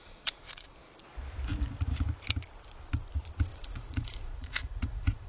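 9mm cartridges pressed one at a time into an HK SP5K magazine by thumb: a string of sharp metallic clicks at an uneven pace. A low rumble on the microphone joins in about a second in.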